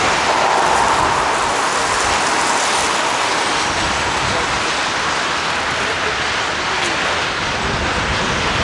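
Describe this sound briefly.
Outdoor city street noise.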